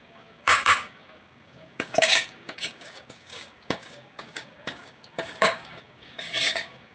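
Mixer-grinder jar knocking and scraping against a plastic mixing bowl while thick dosa batter is emptied out of it. There are a handful of sharp knocks and clinks, and the loudest is a quick pair about half a second in.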